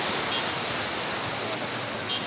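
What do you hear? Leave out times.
Steady rush of a river's water flowing over a stony bed.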